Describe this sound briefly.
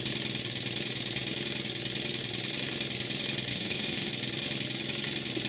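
Reeves Warrior-type model steam engine running on compressed air, its exhaust beating at a fast, even rhythm.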